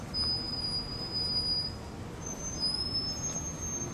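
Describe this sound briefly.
Steady rumble of street traffic, with faint short high-pitched tones coming and going over it.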